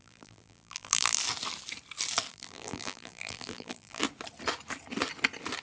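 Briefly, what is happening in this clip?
Close-miked eating of crispy cereal-coated fried chicken: bites and chewing with dense crunching of the crisp coating.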